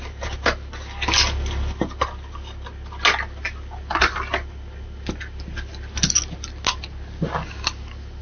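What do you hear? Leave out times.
Scattered light clicks, taps and rustles of a bicycle headset's parts being handled.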